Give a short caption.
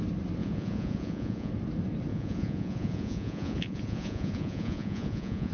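Cabin noise of an Airbus A320 during its landing roll.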